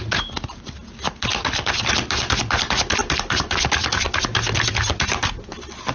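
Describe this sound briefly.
A tarot deck being shuffled hand to hand: rapid papery flicks of card edges in two runs.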